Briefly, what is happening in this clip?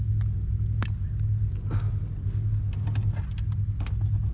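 A low steady rumble, with scattered sharp crackles and clicks over it.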